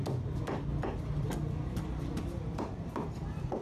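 A knife striking a large fish on a thick wooden chopping block: sharp knocks about two a second, unevenly spaced, as the fish is cleaned.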